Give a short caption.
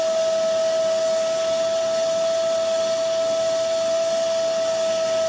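Portable carpet spot cleaner's suction motor running steadily, drawing air through its hose and hand tool. It makes a constant high whine over an even rush of air.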